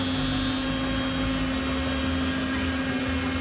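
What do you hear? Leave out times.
Three-head CNC mortising machine's router spindles running steadily as they cut mortises into wooden workpieces: a constant machine hum with several steady high tones over cutting noise.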